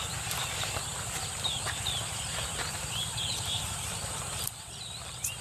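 Outdoor rural ambience: small birds chirping now and then over a steady low hum and a steady high-pitched hiss, with a few faint clicks.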